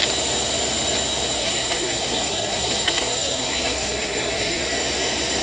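Steady low mechanical hum with an even hiss beside a stationary, derailed electric freight locomotive. There are faint clicks about a third of half a second in and again about two and a half seconds in.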